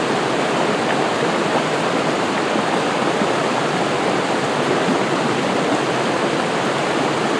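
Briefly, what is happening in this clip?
Small mountain-stream waterfall rushing and splashing over rocks, a steady dense roar of water.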